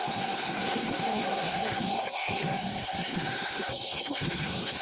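Onboard sound of a heavy 6S FPV racing quadcopter in flight: its motors and propellers give a steady whine over a constant hiss, with irregular rumbling of air on the microphone.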